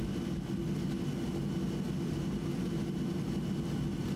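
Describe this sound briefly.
Boeing 737-800 taxiing, heard from inside the cabin: a steady hum from its CFM56-7B engines at taxi power.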